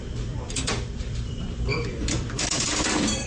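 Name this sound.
room tone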